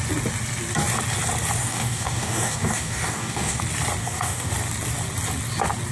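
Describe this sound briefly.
Pork and chicken pieces with sliced onions sizzling in a frying pan as a spatula stirs them, with a few sharp knocks of the spatula against the pan.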